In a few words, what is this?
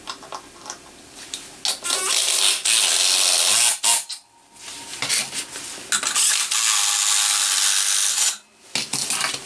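ratchet wrench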